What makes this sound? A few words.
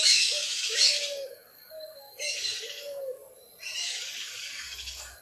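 bird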